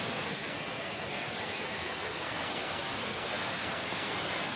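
Indoor waterfall of the Rain Oculus, a huge overhead bowl pouring a column of water into the pool below: a loud, steady, unbroken rush of falling water.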